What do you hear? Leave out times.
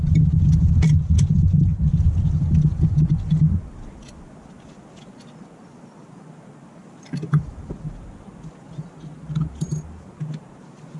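Metal clicking, tapping and scraping as a screwdriver and the parts of a Zenith 30IZ carburettor are worked against an aluminium bench block while the carburettor is taken apart, over a low, steady handling noise.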